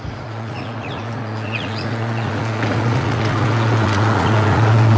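Scooter's motor humming steadily at one low pitch, growing louder as it rolls along, with a few faint bird chirps in the first two seconds.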